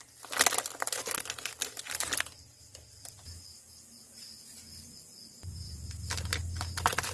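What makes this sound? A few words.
plastic bag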